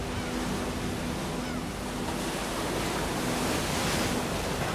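Sea waves breaking and washing over rocks along the shore, the surf swelling about three to four seconds in.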